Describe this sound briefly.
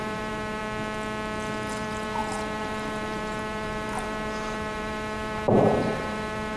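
Steady electrical mains hum.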